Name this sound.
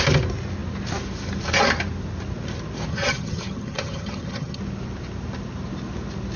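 fork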